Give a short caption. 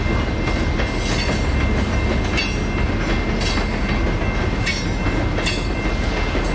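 Freight train of covered hopper cars rolling through a grade crossing, its wheels clacking over the rail joints, while the crossing bell rings steadily.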